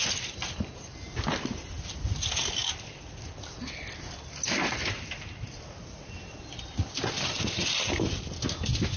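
Scattered short scuffs and clicks of rubber boots stepping on bare dirt and a dog moving about on a light metal tie-out chain that clinks now and then.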